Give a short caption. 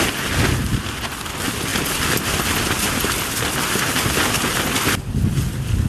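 Nylon tent fly being shaken out, the fabric rustling and flapping as crusted snow and ice crackle off it in a dense patter.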